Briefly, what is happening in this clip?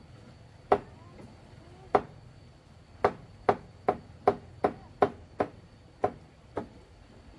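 A blade chopping with sharp, separate strikes.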